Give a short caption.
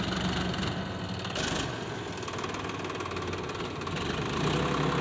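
Sonalika DI 35 tractor's diesel engine running under load as its hydraulics tip a loaded soil trailer.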